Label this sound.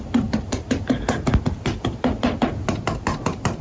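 face patting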